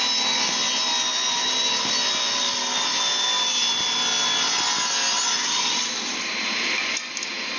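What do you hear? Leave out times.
Jet CTAS-10 cabinet table saw ripping a 3/4-inch cherry board.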